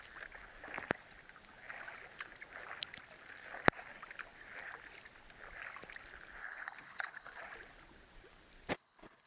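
Kayak paddle strokes: the paddle blades swishing and splashing through the water every second or so, with rain falling on the lake, easing off near the end. A sharp click just after half a second in, and a louder one about three and a half seconds in.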